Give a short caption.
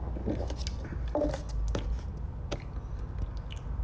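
Sips and swallows from a paper cup: small wet mouth sounds and scattered light clicks.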